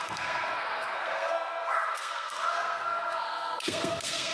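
Kendo fencers' drawn-out kiai shouts overlapping, with sharp impacts of bamboo shinai strikes and stamping feet on the wooden floor just after the start and again about four seconds in.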